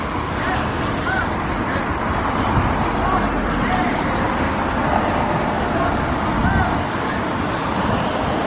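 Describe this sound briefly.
Road traffic noise on a city street.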